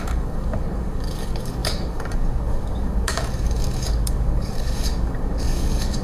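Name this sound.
knife carving wood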